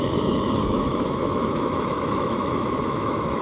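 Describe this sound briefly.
Battered crappie fillets frying in hot oil in a steel pan: a steady, dense sizzle.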